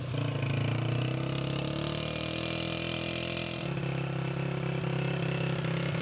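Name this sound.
motorcycle engine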